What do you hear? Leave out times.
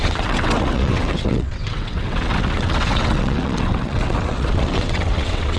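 Mountain bike riding fast down a dirt trail, heard from a camera on the bike or rider: wind buffeting the microphone over the rattle of the bike and tyres rolling on loose dirt.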